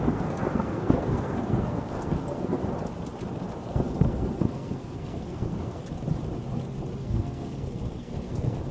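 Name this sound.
thunderstorm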